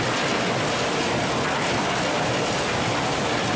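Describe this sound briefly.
Alluvial cassiterite (tin ore) sand separating plant running: the steady combined noise of its machinery, including spiral classifiers, geared drive units and slurry pumps, at work.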